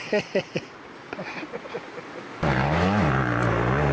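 In the first second, a few short sharp bursts. A bit past halfway a dirt bike engine cuts in loud and close, running hard as the bike climbs a steep hill, its pitch rising and falling with the throttle.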